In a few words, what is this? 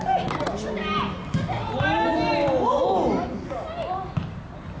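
football match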